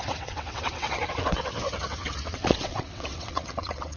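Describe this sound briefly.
German shepherd puppies lapping water from a collapsible plastic bowl, several tongues at once, making quick, irregular wet clicks.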